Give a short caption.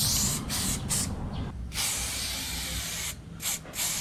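Aerosol spray paint can spraying paint onto a wall in long hissing bursts.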